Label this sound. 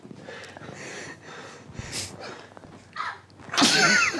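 laughter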